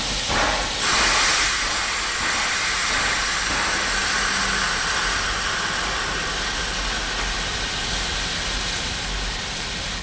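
A steady, noisy hiss that starts suddenly about half a second in, then slowly fades and drops lower near the end.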